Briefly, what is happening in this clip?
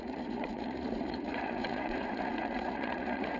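Steady rolling rumble and rattle of a vehicle riding over a brick-paved path, with a low steady hum and many small knocks from the bumps in the paving.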